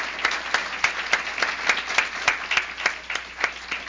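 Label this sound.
applause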